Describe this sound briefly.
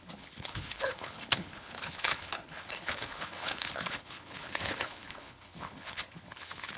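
Newspaper rustling and crinkling under German Shepherd puppies moving and scrabbling about on it, with irregular small clicks and scuffs.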